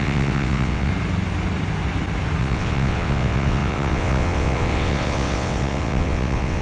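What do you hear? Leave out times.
Orange air ambulance helicopter, an AgustaWestland AW139, flying away after lifting off.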